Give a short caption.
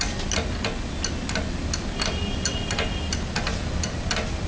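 Irregular light metallic clicks and ticks as bolts, nuts and a metal clamp plate are handled and tightened by hand around the neck of a large glass flask.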